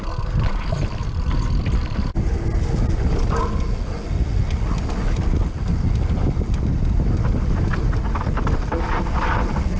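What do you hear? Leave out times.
Mountain bike descending a dry, rocky dirt singletrack: loud wind rushing over the microphone and tyre rumble, with scattered knocks and rattles as the bike goes over bumps and rocks.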